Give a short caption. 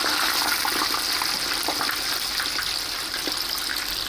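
Chicken drumsticks deep-frying in a pot of oil still at about 450 degrees with the propane burner off, a steady bubbling sizzle.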